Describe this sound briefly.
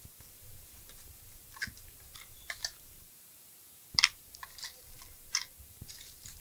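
Small parts packaging and storage being rummaged through.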